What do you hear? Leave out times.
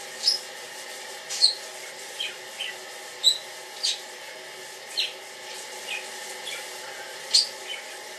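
Dishes being washed by hand at a kitchen sink, over a steady hum.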